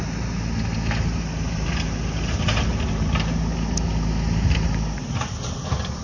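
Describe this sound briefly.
JCB backhoe loader's diesel engine running and repeatedly revving up and dropping back as it works, pushing earth. Scattered sharp knocks and clanks are heard over it.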